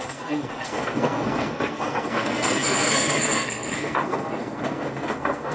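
Automatic mahjong table shuffling its tiles: a steady, dense rattling clatter of plastic tiles churning inside the machine, brighter and higher for a moment about two and a half seconds in.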